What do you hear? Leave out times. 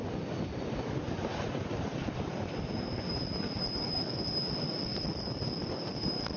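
Rhaetian Railway Bernina line train running on a tight curve, its metre-gauge carriages rumbling steadily on the track.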